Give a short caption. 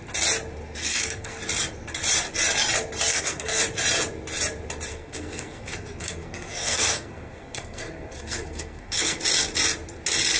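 Rasping, scraping strokes of hand work against a painted metal balcony railing, in runs of quick back-and-forth passes with short pauses between them.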